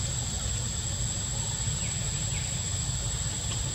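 Steady high-pitched drone of insects in the surrounding vegetation, over a steady low rumble, with two faint short chirps about two seconds in.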